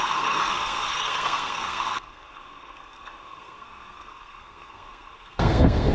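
Rushing whitewater heard through an action camera's microphone. A steady hiss of rapids drops abruptly to a faint rush about one and a half seconds in, then comes back abruptly much louder, with heavy wind buffeting on the microphone.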